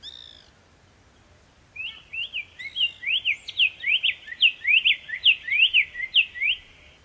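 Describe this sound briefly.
Black-faced tanager (Schistochlamys melanopis) singing.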